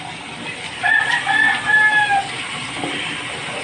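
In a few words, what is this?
rooster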